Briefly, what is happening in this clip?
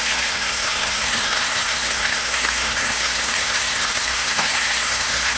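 Chicken thighs and chopped bacon frying skin side down in bacon grease in a pan: a steady sizzling hiss as the skin crisps.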